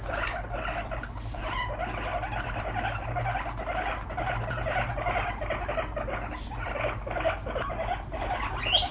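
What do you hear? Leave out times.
Guinea pigs vocalizing during the introduction of a new pig to the herd: a continuous stream of short, repeated calls.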